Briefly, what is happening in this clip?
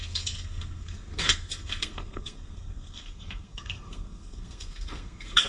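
Broken glass and debris crunching and clinking underfoot in scattered steps.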